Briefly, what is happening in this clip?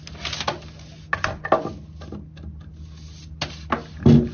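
Plastic packaging crinkling and tearing as it is pulled open by hand, in spells of rustling.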